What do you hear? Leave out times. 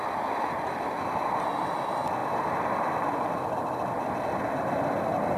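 Tupolev Tu-160's four NK-32 afterburning turbofans on full afterburner during the takeoff run.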